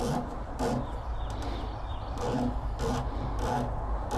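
Windage turret of a Discovery Optics VT-T riflescope being turned by hand during a horizontal tracking check, in about seven short, uneven strokes whose clicks run together into a rasping ratchet.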